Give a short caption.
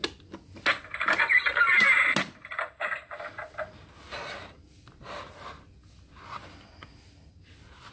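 Plastic Iron Man helmet money-box safe being handled: scattered light clicks and knocks from its plastic shell and face plate.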